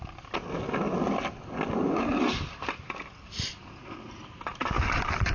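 Camera handling noise: the microphone rubbing against hoodie fabric, with irregular rustling, clicks and scrapes. It gets louder and busier about four and a half seconds in.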